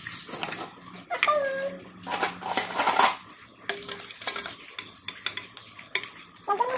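A utensil scraping and clinking against the inside of a large stainless steel pot while the contents are stirred, in short irregular strokes.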